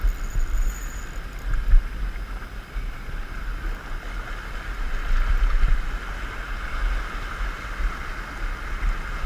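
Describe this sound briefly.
Small waves washing and splashing over coral rock at the water's edge, rising and falling, with wind buffeting the microphone as a low rumble.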